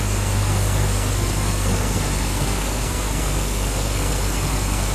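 Auto-lock-bottom folder-gluer carton machine running steadily, its motors, rollers and carrier belts making an even mechanical noise with a low hum underneath.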